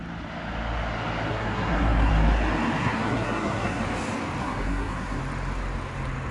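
A motor vehicle's engine running close by with tyre and road noise, swelling to its loudest about two seconds in and then holding steady.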